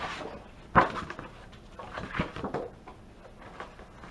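Sheets of paper rustling and sliding as they are handled and laid on a stack, with one sharp knock about a second in.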